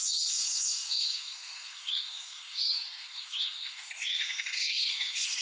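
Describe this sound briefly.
Small birds chirping and twittering in quick trills, many calls overlapping.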